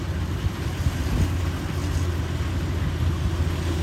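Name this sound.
combine harvester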